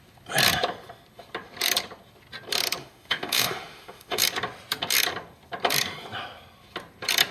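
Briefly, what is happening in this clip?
Hand ratchet with a 13 mm socket clicking in repeated back-swings while loosening a rear shock absorber's upper mounting nut.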